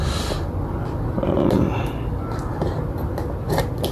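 A blade scraping and slitting the packing tape along the seam of a cardboard box, with light scratching and a few sharp clicks. A louder scrape comes about one and a half seconds in.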